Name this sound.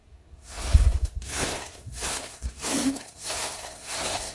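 broom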